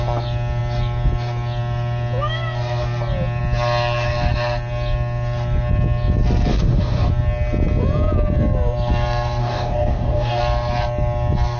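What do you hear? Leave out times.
Wahl electric hair clippers, used without a comb attachment, buzz steadily as they shave matted fur off a calico cat. The cat meows in protest several times, short arching cries, and there are louder, rougher stretches where the clippers work through the mats.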